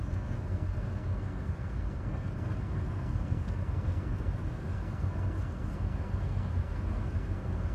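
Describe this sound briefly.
Sengkang LRT rubber-tyred people-mover train running between stations, heard inside the car: a steady low rumble with faint pitched whines that come and go.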